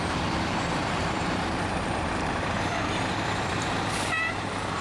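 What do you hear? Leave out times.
Heavy fire-truck engines running as the apparatus drives off.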